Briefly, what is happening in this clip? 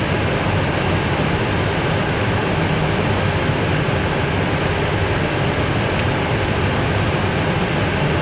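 Steady rushing air and engine noise on the flight deck of an Airbus A320 on approach with the landing gear down.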